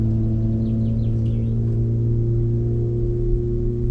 Saint-Nicolas-de-Bliquetuit, France - Brotonne bridge
The Brotonne bridge, recorded inside the bridge. This is an extremely quiet bridge compared to the Tancarville and Normandie ones, the only two other bridges above the Seine river. No trucks here, it's so quiet !
July 2016